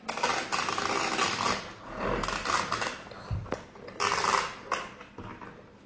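Plastic toy volcano being handled and pushed into place in a glass dish: several bursts of rough scraping and rubbing of plastic against glass.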